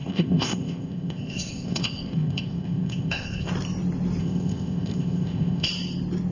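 Metal spoon clinking against a ceramic plate four times, each clink ringing briefly, over a steady low hum.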